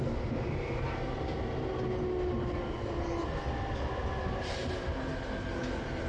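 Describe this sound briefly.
Ride inside a JR East Tokaido Line electric commuter train: a steady rumble of wheels on the rails, with an electric motor whine falling slowly in pitch as the train brakes into a station.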